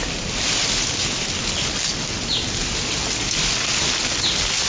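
Leaves and branches rustling faintly over a steady outdoor hiss, with two short high chirps about halfway through and near the end.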